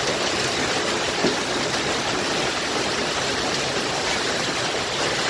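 Heavy rain mixed with hail falling in a dense, steady hiss.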